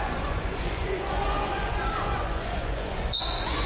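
Murmur of many voices echoing through a large hall, with one short, loud, high-pitched whistle blast a little over three seconds in.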